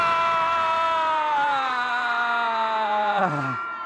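A crowd of schoolchildren shouting a long cheer together. It is one held note that slides slowly lower and breaks off about three and a half seconds in.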